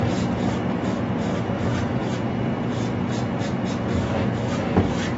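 A large flat bristle brush stroking oil paint onto a wet canvas: a soft, rhythmic scratchy swishing, about three strokes a second, with a light knock near the end.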